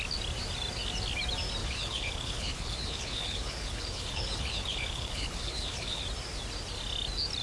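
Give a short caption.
Many small birds chirping and twittering over a low, steady outdoor rumble.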